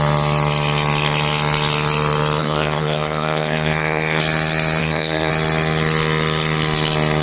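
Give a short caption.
The single-cylinder four-stroke engine of a 70cc Honda motorcycle revved hard and held at high revs while the bike stands still, its doubled rear tyres spinning on the asphalt in a burnout.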